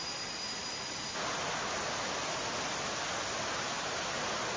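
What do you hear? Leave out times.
Jet engines of F/A-18 Super Hornets running on deck: a steady rush of jet noise with a high, steady whine.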